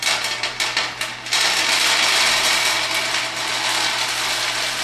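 LECA clay pebbles being poured out: a few separate clicks and knocks, then a continuous clattering rush of pebbles for a few seconds, easing off near the end.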